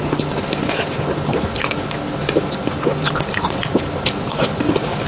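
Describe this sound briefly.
A person eating soft cream cake close to the microphone: chewing and wet mouth smacks and clicks, irregular and scattered.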